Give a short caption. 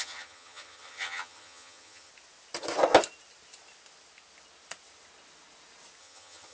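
Handling noises as a fabric pouch and a metal hand-held snap press are picked up and positioned: fabric rustles.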